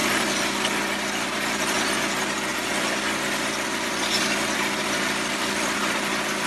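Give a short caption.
V Tex 400 stucco spray rig running steadily while spraying a color coat: a constant machine hum under the even hiss of the spray gun.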